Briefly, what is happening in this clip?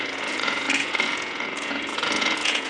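Glass marbles rolling and clattering down wavy wooden slope tracks in a continuous rattle of clicks.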